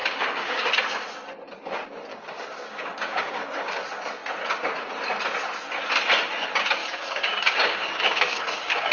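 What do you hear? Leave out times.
A mechanical automatic paper plate making machine running: a dense, rapid mechanical clatter from its press and paper feed.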